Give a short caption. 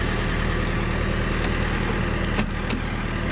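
An engine idling steadily, with a few short knocks and clicks over it.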